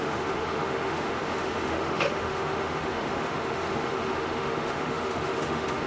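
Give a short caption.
Steady mechanical hum with several fixed tones, under faint soft taps and light clicks of fingers pressing potato starch onto pieces of thick fried tofu on a ceramic plate.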